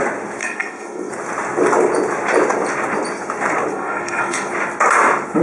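Classroom handling sounds: faint rustling and light knocks of things handled at the desks, with one sharper knock about four and a half seconds in.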